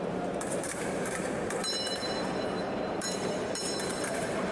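Steel épée blades clicking and clashing, several strikes leaving short metallic rings, mixed with fencers' shoes stepping and stamping on the piste.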